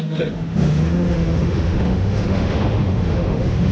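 Jet ski engine running under way, a steady low drone mixed with water spray and wind buffeting the microphone; it gets louder a little under a second in.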